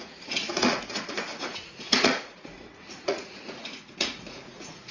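Air purifier filters and housing parts being handled and set down, giving several sharp knocks about a second apart with lighter rattling between them.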